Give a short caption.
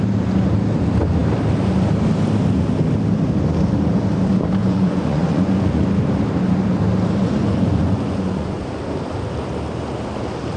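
Outboard engines of a center-console boat running at speed, a steady low drone under rushing water and wind buffeting the microphone.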